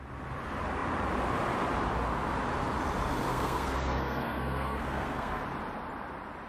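A steady rushing noise with a low rumble beneath it, coming in at the start and slowly easing off in the second half.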